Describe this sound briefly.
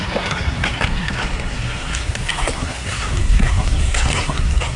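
A steady patter of rain and running water, with scattered splashes and rustles of bare feet moving through wet grass.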